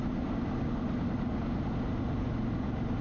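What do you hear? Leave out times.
Motorcycle engine running steadily at cruising speed, mixed with wind and road noise, heard from on the bike while riding.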